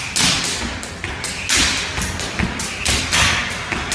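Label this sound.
jump rope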